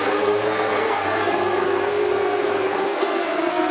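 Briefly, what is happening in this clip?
Several dwarf cars' motorcycle engines racing together on a dirt oval. The engine notes keep rising and falling as the cars accelerate and lift around the track.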